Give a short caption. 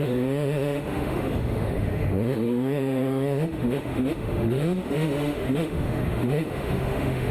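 Dirt bike engine being ridden hard, revving up and dropping back again and again as the throttle is worked and gears change.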